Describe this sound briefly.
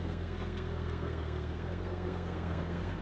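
A lifted 4WD's engine running at low revs under load as the vehicle crawls slowly up a steep rock wall.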